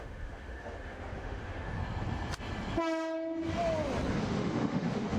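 Electric multiple-unit passenger train running through the station at speed, its wheels on the rails growing louder as it nears and passes. About three seconds in it sounds its horn once: a short single-note blast whose pitch dips as it ends.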